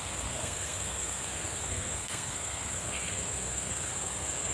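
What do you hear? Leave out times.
Insects droning steadily at a high pitch.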